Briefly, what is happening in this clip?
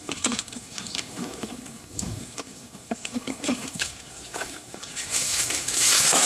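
Hands sloshing and dabbling in a shallow stream, rummaging through wet leaves and stones in search of crabs.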